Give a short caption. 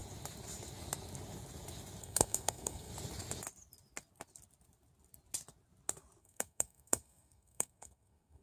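Wood campfire crackling faintly: irregular sharp pops and snaps.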